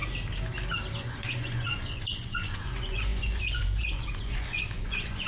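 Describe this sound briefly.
Backyard poultry birds calling: constant rapid chirping.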